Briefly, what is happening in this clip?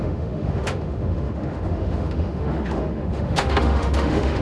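Tram running on rails, heard from inside the driver's cab: a steady running rumble with wheels clattering and knocking over the track.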